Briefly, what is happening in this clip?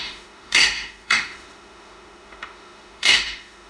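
Metal hammer striking a socket held against a core (freeze) plug, driving the plug into an engine block.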